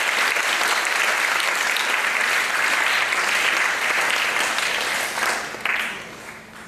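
Audience applauding steadily, then dying away about five and a half seconds in.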